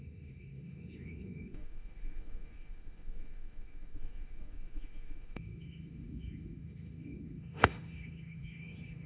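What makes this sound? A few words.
golf club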